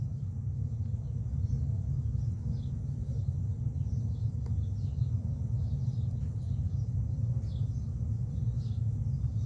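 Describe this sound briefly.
Steady low rumble of outdoor background noise.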